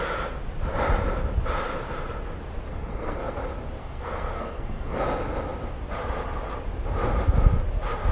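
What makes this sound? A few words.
breathing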